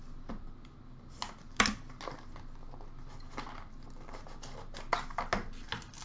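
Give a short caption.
A hobby box of trading cards being unboxed by hand: scattered sharp taps and clicks of cardboard and card holders, with short bursts of tearing and rustling packaging.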